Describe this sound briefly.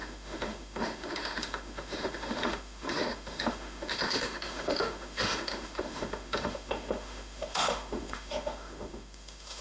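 Clicks and knocks as a G-clamp is wound down onto an annealed copper plate and its steel former on a workbench.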